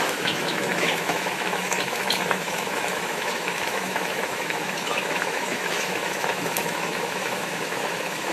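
Green plantain pieces frying in a pot of hot oil, a steady bubbling hiss scattered with faint crackles. This is the first slow fry that cooks the plantain through before it is smashed into patacones.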